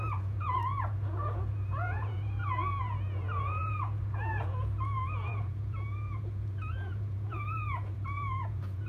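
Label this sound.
puppy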